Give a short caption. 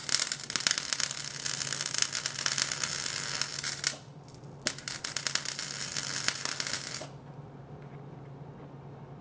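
Electric arc welding.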